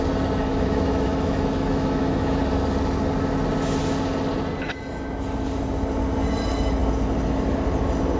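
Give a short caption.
Diesel locomotive engine running steadily in a rail yard, a low even hum with a steady drone.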